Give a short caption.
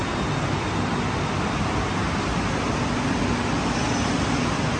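Bangkok BTS Skytrain electric trains at an open-air elevated platform: steady rumble and hum of train running noise.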